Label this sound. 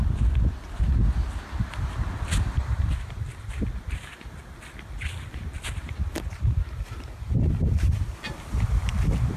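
footsteps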